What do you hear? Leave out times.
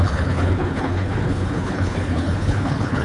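High-reach demolition excavator at work, its diesel engine a steady low drone under a continuous crunching rumble of the concrete silo wall being broken up and rubble falling.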